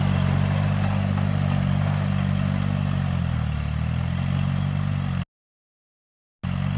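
Kubota compact tractor's diesel engine running steadily under load while pulling a rotary tiller through wet paddy mud. Its pitch dips briefly about halfway through. The sound cuts out completely for about a second near the end.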